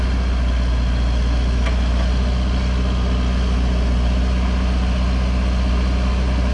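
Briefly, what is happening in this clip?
Caterpillar D4H crawler dozer's diesel engine running steadily with a deep, even drone.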